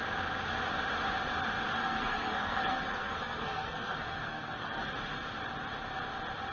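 Steady wind rush over the microphone of a camera on a moving motorcycle, with a faint steady engine tone underneath; it eases a little in the second half.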